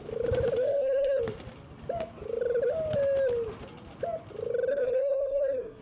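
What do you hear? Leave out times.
Caged Barbary dove (burung puter) cooing over and over in breeding condition.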